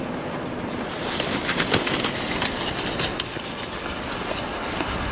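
ČME3M diesel-electric shunting locomotive approaching and passing with its engine running in a low steady hum. From about a second in, its wheels clack sharply over the track over a rising hiss.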